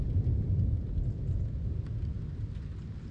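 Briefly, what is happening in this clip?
A long roll of thunder from a thunderstorm.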